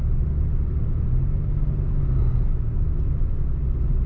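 Steady low rumble of a car driving at cruising speed, heard from inside the cabin: engine and tyre noise on asphalt.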